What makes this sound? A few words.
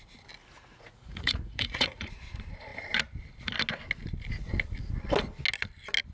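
handling noise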